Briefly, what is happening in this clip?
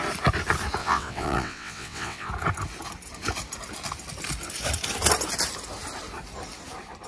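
Turkish shepherd dog panting, with scattered sharp knocks.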